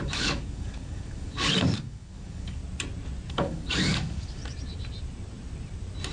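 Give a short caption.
Cordless drill driving screws into wooden roof rafters in about six short bursts.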